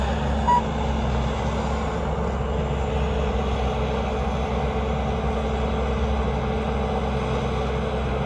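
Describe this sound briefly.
Bobcat T590 compact track loader's diesel engine running steadily under load while raking roots and brush, heard from a distance.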